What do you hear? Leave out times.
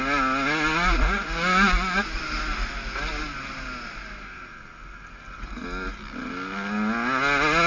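Yamaha YZ125 125 cc single-cylinder two-stroke motocross engine ridden hard on a dirt track, its revs climbing and falling back over and over as the rider accelerates and shifts, heard from the rider's helmet. Wind rumbles on the microphone underneath.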